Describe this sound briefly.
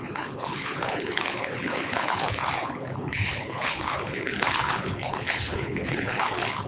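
Dozens of small round plastic bead-marbles rolling on a hard board, clicking as they knock into each other and into the plastic edge bars, in a dense irregular patter.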